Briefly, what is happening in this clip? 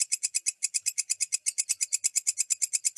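Walang kecek katydid stridulating: a loud, very fast run of clicks in a long trill.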